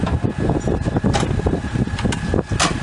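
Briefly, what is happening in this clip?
Loud rumbling aftermath of a CAESAR 155 mm truck-mounted howitzer shot.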